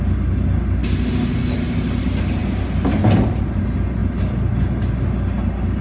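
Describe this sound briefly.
City bus running, heard from on board: a steady low rumble.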